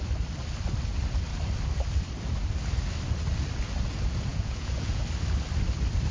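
Wind buffeting the microphone over the rush of water along the hull of a river boat under way: a steady, heavy low rumble.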